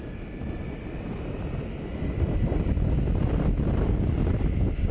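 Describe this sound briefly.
Honda CRF250 Rally's single-cylinder engine running as the motorcycle rides a dirt track, under heavy wind rumble on the microphone.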